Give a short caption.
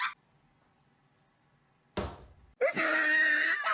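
Human laughter in quick, hard bursts.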